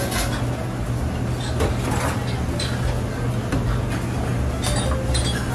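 Commercial kitchen ambience: a steady low machine hum under scattered clinks and knocks of utensils and stainless-steel pans and containers.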